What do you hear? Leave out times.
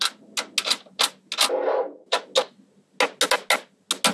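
Small magnetic balls snapping together as strips of them are pressed onto a magnet-ball wall.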